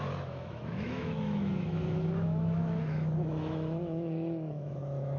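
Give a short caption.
Several offroad race trucks racing on a dirt track, their engines running hard, the pitch repeatedly rising and dropping with throttle and gear changes as they pass and pull away.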